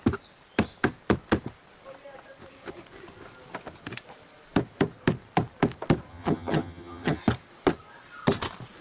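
Runs of sharp strikes from a metal hand tool working on a scrap tyre as it is cut into a planter, about three to four a second, with a quieter gap in the middle.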